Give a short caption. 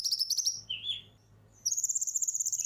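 Caged male sunbird (kolibri ninja) singing.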